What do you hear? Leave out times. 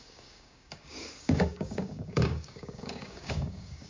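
One sharp knock.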